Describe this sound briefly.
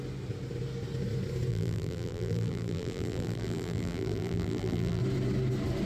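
Riding lawn mower engine running steadily while mowing, getting louder as the mower drives closer.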